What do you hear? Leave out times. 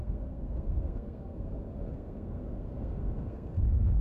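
Wind buffeting an outdoor nest-camera microphone.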